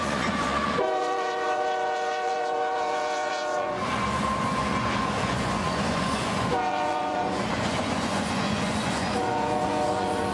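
Air horn of a BNSF GE diesel locomotive leading a double-stack intermodal train, sounding a long blast, a short blast, then another long blast starting near the end. Underneath, the locomotives' engines and the train's wheels rumble steadily as it passes.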